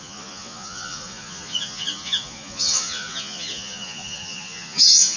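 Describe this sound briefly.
Birds calling in the open: scattered short chirps throughout.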